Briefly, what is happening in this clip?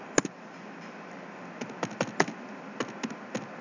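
Computer keyboard being typed on.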